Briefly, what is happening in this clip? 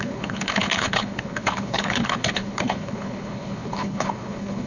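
Typing on a computer keyboard.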